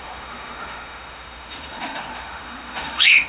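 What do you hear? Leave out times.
Young budgerigar calling.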